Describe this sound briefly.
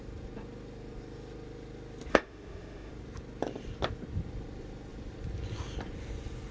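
A steady low mechanical hum.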